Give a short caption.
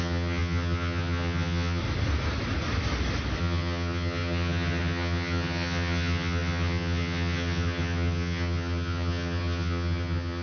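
BNSF double-stack container freight train passing: a steady rumble of steel wheels rolling on the rails, with no let-up.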